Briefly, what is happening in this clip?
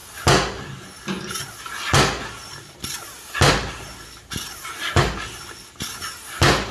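Floor pump being worked in a long run of strokes, each a short whoosh of air, inflating a 16-inch bicycle tyre.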